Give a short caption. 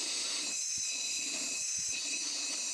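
Compressed-air blow gun at 8–10 bar blasting into a freshly tapped spark plug hole in an aluminium cylinder head, blowing out the swarf.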